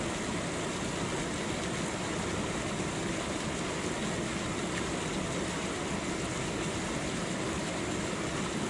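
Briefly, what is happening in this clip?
Waterfall: a steady, dense rush of falling water, unchanging throughout.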